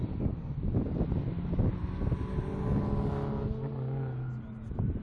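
A car's engine passing close at speed on a race track, its note falling slightly as it goes by, with heavy wind buffeting the microphone in the first half.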